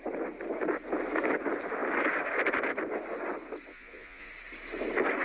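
Blizzard wind blowing in strong gusts that swell and ease, with scattered sharp ticks through it; it dies down about three and a half seconds in and gusts up again near the end.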